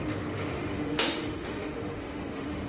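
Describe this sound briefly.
Masking tape slicer running: its 1 hp single-phase motor spins the tape log in the lathe chuck with a steady hum.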